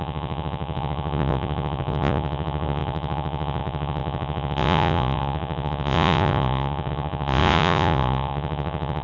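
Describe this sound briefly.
Yamaha WR250R's single-cylinder four-stroke engine idling through an RC Koshien HITMAN aftermarket street muffler.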